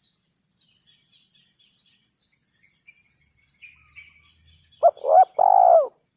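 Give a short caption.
Spotted dove (tekukur) cooing in repeated phrases of several rounded coos each.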